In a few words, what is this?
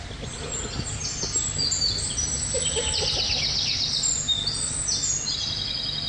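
bird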